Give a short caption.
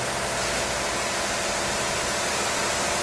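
Automatic car wash machine running.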